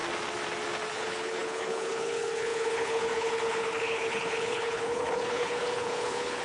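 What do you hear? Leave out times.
Motors and propellers of a 7-inch FPV quadcopter whining in flight, several close tones wavering together and dipping in pitch as the throttle changes.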